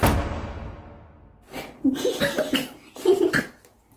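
A woman coughs sharply once, then makes a few short vocal sounds.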